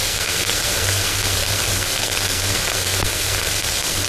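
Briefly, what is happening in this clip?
Steady hiss and low hum of an old film soundtrack carrying no programme sound, broken by a few sharp clicks.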